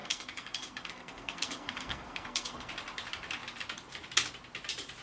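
Typing on a computer keyboard: an uneven run of key clicks, several a second.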